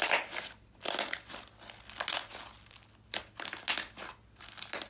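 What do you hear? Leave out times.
Hands squishing, stretching and pressing a thick, creamy butter-clay slime, making sticky crackles and small pops at irregular moments, with a few louder clusters.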